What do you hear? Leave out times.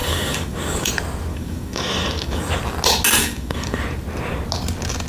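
Wire strippers cutting and stripping insulated copper wire: a series of sharp snips and clicks.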